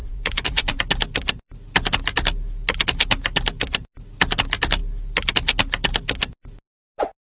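Rapid keyboard typing in three runs of about two seconds each with brief breaks between, over a low hum; it stops about six and a half seconds in, and a single click follows.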